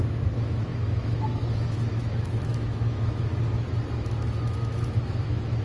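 Electric RV awning motor running as the awning retracts: a steady low hum.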